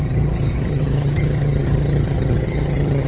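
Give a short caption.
A steady low rumble, like a motor vehicle's engine running at a distance, with faint steady higher tones over it.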